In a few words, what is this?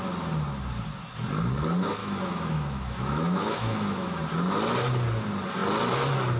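car exhaust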